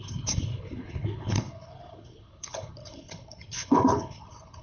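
A nylon cast net being handled and gathered up on a brick path: scattered light clicks and rustles with short quiet gaps, and one louder brief sound about three and a half seconds in.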